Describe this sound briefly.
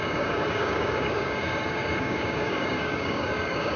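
Sur-Ron X electric dirt bike's motor and drivetrain whining steadily at cruising speed, over the rough rumble of its tyres rolling across grass.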